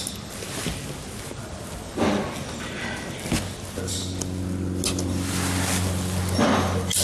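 A razor knife scraping and cutting thick sealant along the top of a plastic clearance light bar on a van body, with faint handling sounds and a sharp knock about halfway through. A steady low hum begins just after the knock and carries on.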